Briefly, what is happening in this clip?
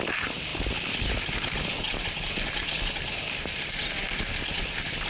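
Wind rushing over an action camera's microphone, with irregular knocks and rattles as the camera jolts over a bumpy dirt track.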